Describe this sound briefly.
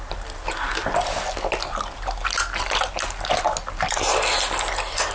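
Close-up mouth sounds of two people biting and chewing soft, sticky jeolpyeon rice cakes filled with sweet hotteok filling with peanuts: a run of small wet clicks and smacks, scattered irregularly throughout.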